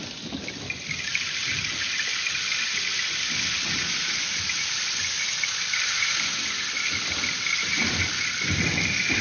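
Rainsticks: a steady trickling hiss of pebbles pouring through the tubes, swelling about half a second in and falling away near the end.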